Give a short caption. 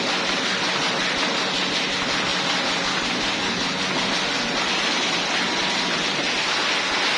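Motorcycle with an aftermarket exhaust pipe revved hard and held at high revs in a loudest-exhaust contest, a steady, deafening blast of exhaust noise.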